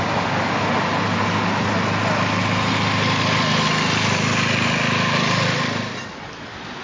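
A vehicle's engine passing by, growing louder to about five seconds in, then falling away quickly around six seconds.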